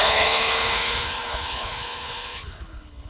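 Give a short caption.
Small two-stroke engine of a gasoline-powered large-scale RC buggy revving hard on a full-throttle dune climb.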